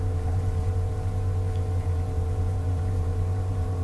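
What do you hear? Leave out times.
Steady low hum with a few faint steady tones above it, with no clear handling or cutting sounds standing out.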